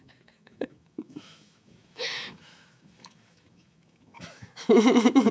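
A woman sipping through a straw, with small soft sips and mouth clicks, then laughing loudly for about a second near the end, followed by a short breathy burst of laughter.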